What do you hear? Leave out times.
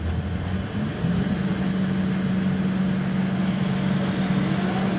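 SANY mobile crane's diesel engine running under load while it hoists the crate.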